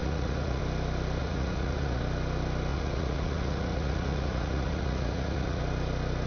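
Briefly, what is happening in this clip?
Portable gasoline backup generator running steadily under load.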